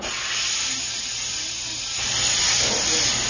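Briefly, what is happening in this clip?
Airbrush spraying paint onto a T-shirt.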